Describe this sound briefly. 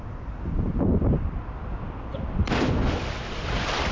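Pool water sloshing and splashing around a camera at the water surface, with a heavy low rumble.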